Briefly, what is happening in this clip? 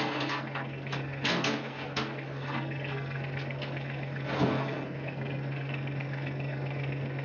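Compact tractor engine running steadily.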